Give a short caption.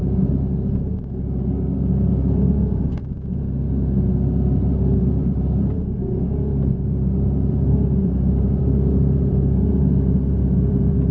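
Hitachi Zaxis 60USB mini excavator's diesel engine and hydraulics running steadily under digging load, heard from inside the cab.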